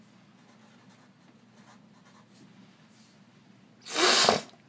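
Sharpie fine-point marker writing faintly on paper over a low steady hum. About four seconds in, a loud, short burst of breathy noise lasts about half a second.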